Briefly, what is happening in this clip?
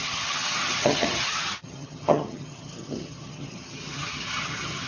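A dry-fruit and nut mixture sizzling in ghee in a nonstick pan, stirred and pressed with a spatula. There are a few scrapes and knocks of the spatula against the pan.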